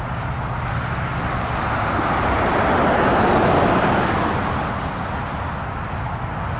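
Twin-engine business jet rolling out on the runway after touchdown, its engines making a steady rushing noise that swells to its loudest about halfway through, then eases off.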